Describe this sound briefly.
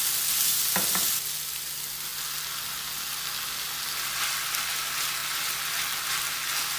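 Diced courgettes and onions frying in olive oil in a frying pan, with minced beef pressed into them, stirred with a wooden spatula.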